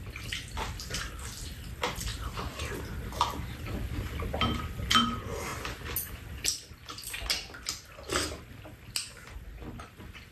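Spoons and chopsticks clicking and scraping against bowls during a meal, in many short irregular taps, along with eating noises, over a steady low hum.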